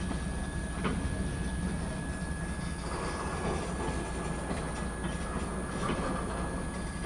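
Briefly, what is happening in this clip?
Union Pacific manifest freight train rolling past. The low rumble of a mid-train diesel locomotive fades slowly as freight cars follow, clattering over the rail joints, with a thin steady squeal from the wheels.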